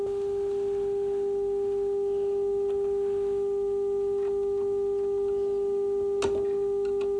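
Philips 461A valve radio's loudspeaker sounding a steady single-pitched test tone: the signal generator's modulation, received on medium wave with the set tuned onto the carrier. Two faint clicks near the end.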